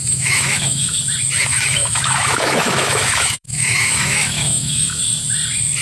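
Frogs croaking at a swampy pond, faint, over a steady high buzz and a low hum, with the loudest call about two and a half seconds in. The sound cuts out for an instant just before three and a half seconds in.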